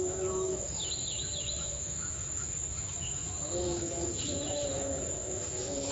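Outdoor ambience of a steady, high-pitched insect drone, with short bird chirps between about one and two seconds in and again near the five-second mark.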